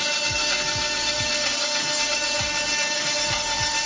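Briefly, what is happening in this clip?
Ryowa BS-200 band saw running with a steady whine, its blade cutting through a 20 mm wooden board.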